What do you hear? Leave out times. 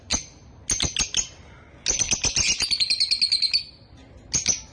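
Lovebirds chirping.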